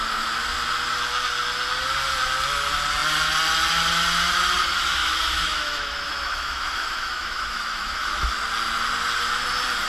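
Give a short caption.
Mini moto's small two-stroke engine heard onboard, its pitch rising and falling as the rider speeds up and eases off.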